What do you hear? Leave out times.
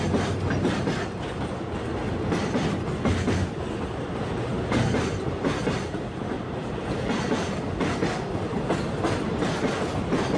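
Container freight train passing close by at speed: its wagon wheels clatter over rail joints in a repeated clickety-clack over a steady rolling rumble.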